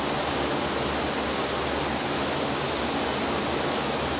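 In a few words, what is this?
spray gun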